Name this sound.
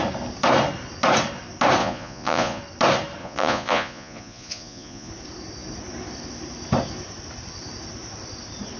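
hammer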